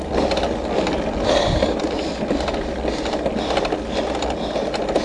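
A road bicycle being ridden on a climb: a steady rumble of tyres and drivetrain on the road, with scattered clicks.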